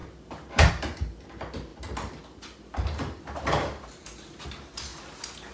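Apartment front door being unlocked and opened: a series of sharp clicks and knocks from the lock, latch and door, the loudest about half a second in.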